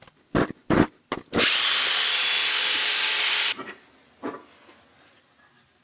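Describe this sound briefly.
Steel wire-rope strands clicking and rattling against one another and a square steel tube canister as they are packed in by hand, with several stretches of gritty rustling.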